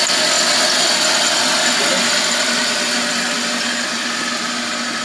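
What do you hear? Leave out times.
A 2002 Dodge Caravan's engine idling steadily with the hood open.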